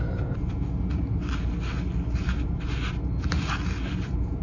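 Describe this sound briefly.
Soft rustling and patting of fingers pressing raw meat cutlets into a bowl of panko breadcrumbs, with small irregular taps and one brief knock.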